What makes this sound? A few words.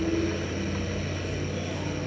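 engine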